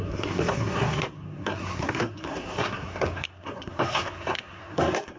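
A steady electric motor hum cuts off suddenly about a second in. A string of sharp clicks and knocks follows, from fittings being handled.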